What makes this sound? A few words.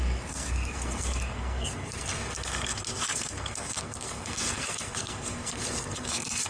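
tape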